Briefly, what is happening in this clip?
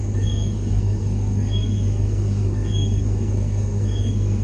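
A steady low hum.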